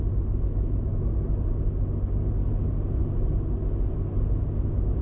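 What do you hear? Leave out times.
Car driving at expressway speed, heard from inside the car: a steady rumble of tyres and engine.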